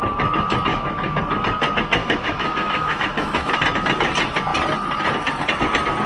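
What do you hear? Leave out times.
Caterpillar D6T XL bulldozer working in brush: its diesel engine runs under load while the steel tracks clank and rattle rapidly. A high whine comes and goes in broken stretches, and the noise grows a little louder as the dozer drives closer.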